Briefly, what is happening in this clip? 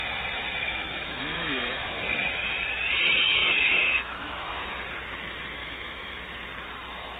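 Barn owl owlets hissing in the nest cavity.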